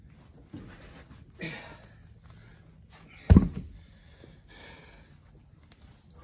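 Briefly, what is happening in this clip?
Heavy oak firewood blocks thudding and knocking as they are dragged across a pickup bed with a hookaroon and dropped down. There are several separate knocks.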